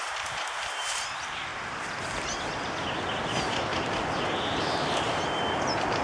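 Outdoor ambience: a steady background hiss with faint, scattered bird chirps.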